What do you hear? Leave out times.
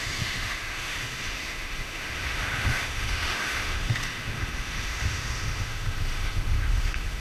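Skis sliding and scraping over packed snow, with wind rumbling on the camera's microphone.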